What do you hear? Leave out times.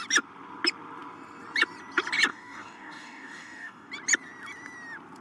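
Downy peregrine falcon chicks begging while being fed, with many short, high, repeated calls and sharp squeaks coming in quick runs, over a steady low background hiss.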